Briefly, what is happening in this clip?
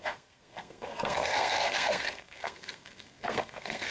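Bubble wrap and cardboard rustling and crinkling as a bubble-wrapped package is lifted out of a cardboard box, in a few short spells with light clicks and knocks between them.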